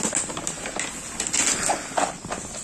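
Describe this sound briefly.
Clear plastic packaging crinkling and rustling in irregular bursts, mixed with sharp clicks and taps of plastic items knocking against a plastic box.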